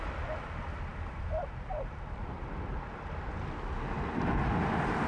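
Sea surf on a shingle beach: a steady wash of small waves, with a wave breaking and rushing up the pebbles, louder from about four seconds in. Wind rumbles on the microphone underneath.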